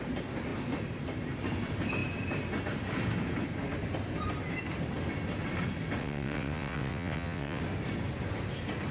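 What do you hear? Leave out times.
Freight train of tank cars and covered steel-coil cars rolling past, its wheels clicking over rail joints.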